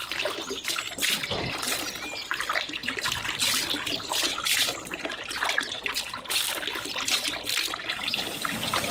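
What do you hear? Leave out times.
Water splashing and trickling as cornelian cherries are tipped into a steel basin of water and rinsed by hand, with small irregular splashes throughout.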